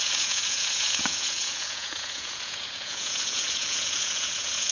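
Minute steak sizzling in a frying pan on a camping gas stove: a steady, high frying hiss that swells twice.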